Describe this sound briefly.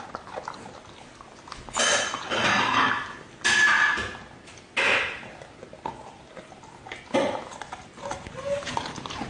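English cream golden retriever puppy chewing a raw celery stick.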